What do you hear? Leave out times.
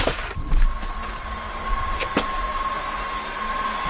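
Zero electric motorcycle charging: a steady high-pitched whine over an even fan-like rush and low hum.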